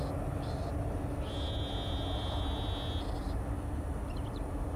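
Boeing 737 jet airliner's engines rumbling steadily as it climbs away after takeoff, with a steady low hum. Short high chirps repeat through it, and a longer high buzz sounds for about two seconds in the middle.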